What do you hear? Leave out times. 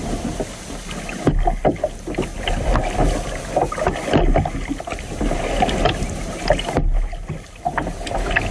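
Kayak paddle dipping and splashing in calm water, irregular and continuous, with occasional low bumps.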